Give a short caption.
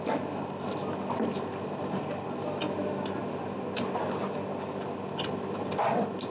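A person eating rice and curry by hand, with wet chewing, lip smacks and short clicks of the mouth and fingers scattered throughout over a steady faint hum.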